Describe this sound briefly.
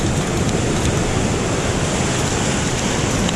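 Ocean surf breaking and washing around shoreline rocks: a steady rushing wash that swells and ebbs with the waves, with wind buffeting the microphone.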